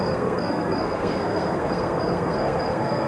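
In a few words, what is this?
cricket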